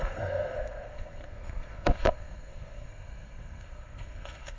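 Two sharp knocks about a fifth of a second apart, about two seconds in, over faint outdoor background noise.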